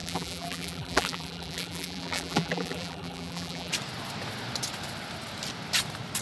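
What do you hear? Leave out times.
Steady rushing roar of water from Chitrakote Falls, with scattered sharp clicks and knocks over it.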